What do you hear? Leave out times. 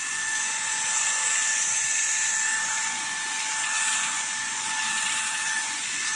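Vax ONEPWR Blade 4 cordless stick vacuum running on normal power in handheld mode, a steady high motor whine over rushing air as it sucks biscuit crumbs off carpet.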